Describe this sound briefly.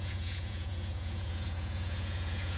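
Oxy-fuel cutting torch hissing as it cuts old weld off steel.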